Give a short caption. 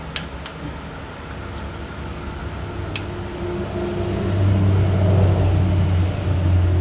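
Sharp, scattered metallic clicks from a torque wrench and socket on a 7.3 Powerstroke's injector hold-down bolts as each one is checked, about a dozen in all.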